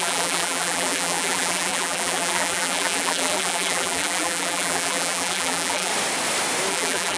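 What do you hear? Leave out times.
Whitewater mountain creek rushing over rocks.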